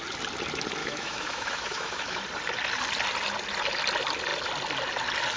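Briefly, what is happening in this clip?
Water running steadily from an outdoor pipe spout and splashing below it, while starchy rice rinse water is tipped out of an aluminium pot.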